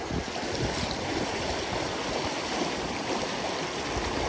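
Steady rush of a shallow river running over a gravel riffle, close by.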